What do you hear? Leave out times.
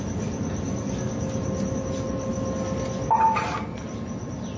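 A steady high-pitched insect-like trill over a low steady hum, with a few sharp clicks.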